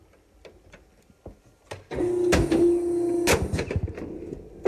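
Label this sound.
paper cutter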